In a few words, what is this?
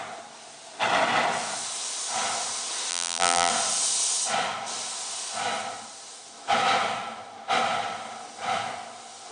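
steam locomotive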